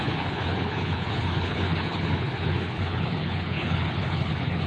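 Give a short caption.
Rice combine harvester running steadily as it cuts through the standing rice, its engine and machinery making a continuous mechanical din.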